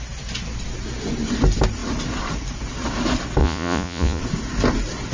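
Handling noise from hands working inside a glass reptile enclosure: a handful of short, sharp knocks and scuffs scattered through, over faint rustling.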